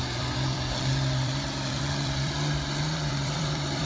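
International Harvester 1066 pulling tractor's six-cylinder diesel running hard under full load as it drags a weight-transfer sled. Its pitch holds nearly steady, rising slightly partway through.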